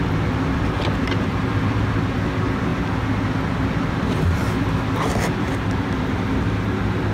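Cardboard LEGO boxes being handled, with a few short taps and rustles, over a steady low background hum.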